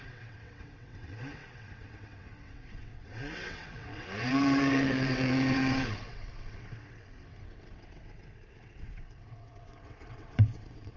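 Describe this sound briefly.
2018 Arctic Cat Mountain Cat 8000's two-stroke twin engine being ridden on the throttle, revving up and falling back again and again.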